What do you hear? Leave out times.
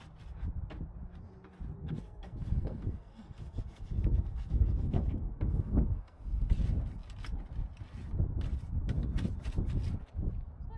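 Wind buffeting the microphone in gusts, with scattered knocks and rubbing from work on a wooden roof edge.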